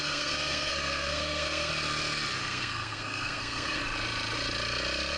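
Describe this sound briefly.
Yamaha Raptor 350 ATV's single-cylinder four-stroke engine running on the trail.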